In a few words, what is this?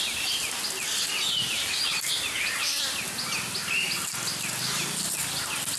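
bird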